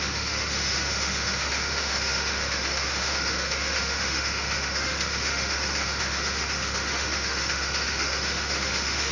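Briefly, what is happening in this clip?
Belt-driven antique threshing machine and its drive running steadily under load: a continuous low hum beneath a dense mechanical rush, without a break.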